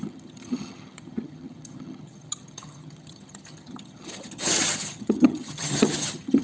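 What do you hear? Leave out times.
Close-miked chewing of a dry, dusty pressed block of Orsk 'cream' edible clay: crisp cracks and crumbling crunches with a steady chewing rhythm.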